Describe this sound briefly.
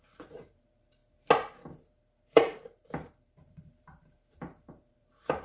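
Kitchen knife halving button mushrooms on a plastic cutting board: irregular sharp knocks as the blade strikes the board.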